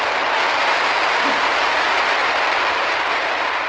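Audience applause, a dense steady clatter of clapping that begins to die away near the end.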